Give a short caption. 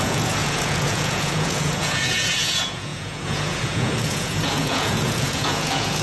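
Welding workshop machinery running with a steady low hum, broken by intermittent clanks and scrapes of steel parts being handled.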